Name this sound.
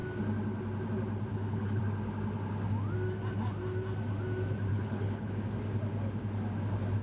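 siren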